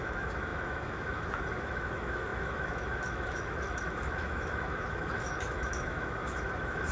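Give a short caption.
A small 11-year-old dog slowly chewing a hard treat: faint, scattered clicks and crunches of chewing over a low steady hum. The treat is hard for the old dog to get through.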